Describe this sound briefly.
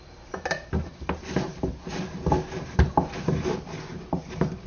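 Workshop handling noises: a busy run of light knocks, clicks and rubbing as wooden cut-outs and tools are moved about on the bench.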